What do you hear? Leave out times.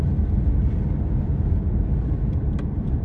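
Car in motion heard from inside the cabin: a steady low rumble of tyres on the road and the engine.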